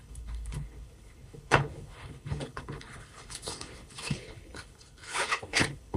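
Tarot and oracle cards being handled: faint scattered rustles and slides, with a few sharper taps, the clearest about two seconds in and a couple near the end.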